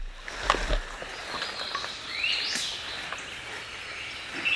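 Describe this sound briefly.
A hunter shifting position in dry leaves up close.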